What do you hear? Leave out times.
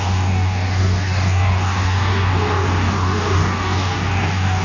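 Komatsu D31P bulldozer's diesel engine running steadily with a heavy low drone, its higher noise swelling and sweeping up and down in pitch a few times.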